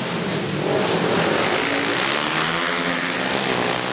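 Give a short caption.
Several racing quads (ATVs) running hard round a dirt flat track, engines revving up and down through the turns.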